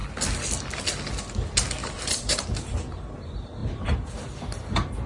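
A few light, scattered knocks and clunks of a man handling a van's wooden bed-and-drawer unit and shifting about on the load floor.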